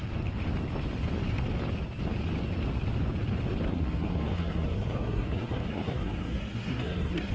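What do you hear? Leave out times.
Wind rushing over the microphone of a skier moving fast downhill, with forest skis scraping over a frozen, icy snowmobile track. A loud, steady rush with small scrapes and rattles scattered through it.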